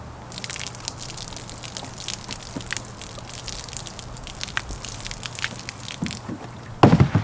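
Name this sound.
liquid pouring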